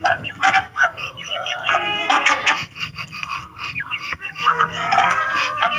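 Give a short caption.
A flock of young Muscovy ducks calling in their pen.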